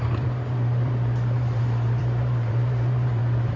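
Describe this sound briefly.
Vintage Edison box fan running on low speed: a steady electric-motor hum with the rush of the blades.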